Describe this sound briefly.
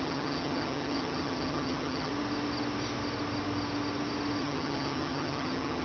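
Insects, likely crickets, chirping steadily in an even, rapid pulse rhythm over a steady low hum.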